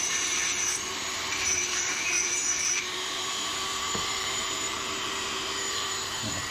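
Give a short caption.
Dremel rotary tool on a flex shaft running at high speed, a burr bit grinding the edges of drilled holes in an aluminium tube to deburr them.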